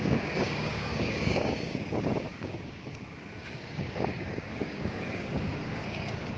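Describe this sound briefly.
Wind and handling noise on a phone microphone as it is moved about: an uneven rumble with irregular soft knocks.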